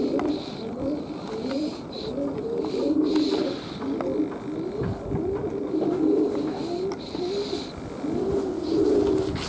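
Domestic pigeons cooing, one coo after another without a break.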